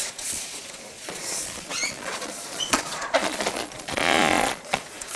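Large cardboard appliance box being tipped over and handled: scattered knocks and scrapes of cardboard, with a longer, louder scraping rustle about four seconds in.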